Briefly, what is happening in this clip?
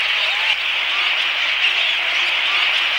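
A dense, steady chorus of many water birds calling together on a mudflat, with many short calls overlapping.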